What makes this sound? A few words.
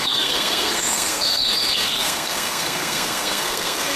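bird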